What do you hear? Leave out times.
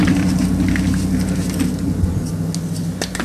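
Reformed gym chalk being crushed, with dry crackling and crumbling clicks throughout.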